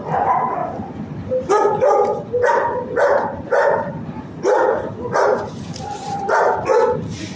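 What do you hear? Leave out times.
Dogs in a shelter kennel barking over and over, short barks coming in quick runs with brief pauses between.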